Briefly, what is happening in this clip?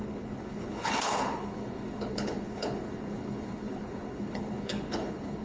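Handling noises from fitting plastic tubing onto a pressure transmitter's process connection.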